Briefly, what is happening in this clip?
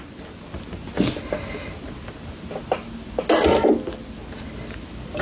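Pfaff Quilt Expression 4.2 sewing machine stitching along the folded edge of a faux-leather strap. Scattered clicks as the work is positioned come first.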